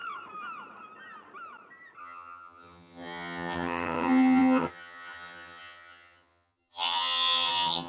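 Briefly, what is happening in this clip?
A thin stream of water pouring from a small tube into a shallow pool, trickling and bubbling.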